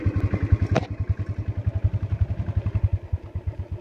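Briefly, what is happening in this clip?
Royal Enfield single-cylinder motorcycle engine running at low speed as the bike is ridden slowly over rough dirt, a steady even beat of exhaust pulses.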